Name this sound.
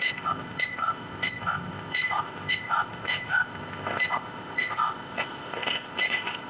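telephone keypad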